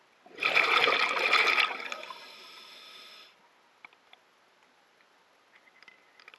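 Scuba regulator exhaust heard underwater: a diver's exhaled breath bursting out as bubbles for about a second and a half, then trailing off in a softer bubbling for another second and a half. A few faint clicks follow.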